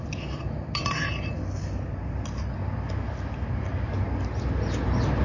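Metal cutlery knocking on a ceramic plate: one sharp click about a second in and a few faint clicks after it, over a steady low background rumble.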